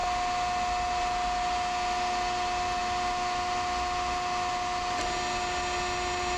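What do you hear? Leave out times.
A loud, steady mechanical drone held at one pitch with overtones.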